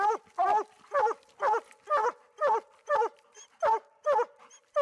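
Two coonhounds barking treed, a steady run of short barks about two a second: the sign that they have a raccoon treed in a den.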